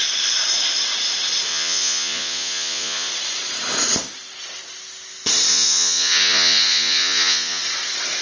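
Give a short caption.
ArcCaptain Cut 55 ProLux plasma cutter at 45 amps cutting rust-scaled quarter-inch steel plate.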